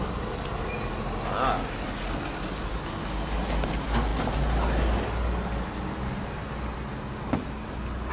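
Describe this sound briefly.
Road traffic passing a roadside stop.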